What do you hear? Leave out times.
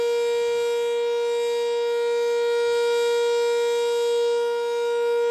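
Sentry 10V outdoor warning siren sounding a tornado-siren test.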